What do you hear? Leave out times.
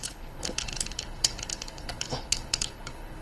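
Irregular small clicks and ticks of a transformable Optimus Prime toy figure's plastic and painted parts being pushed, folded and snapped into place by hand.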